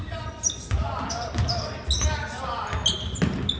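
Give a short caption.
Live basketball game in a gym: the ball bouncing on the hardwood court with short sneaker squeaks. Players' and spectators' voices run underneath, echoing in the large hall.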